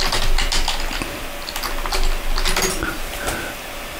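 Typing on a computer keyboard: soft, irregular keystrokes as a short chat message is typed out.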